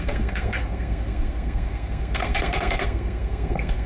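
Computer keyboard being typed on: a few scattered keystrokes in the first second, then a quick run of keystrokes about two and a half seconds in.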